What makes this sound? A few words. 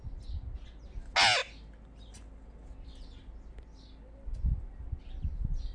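parakeet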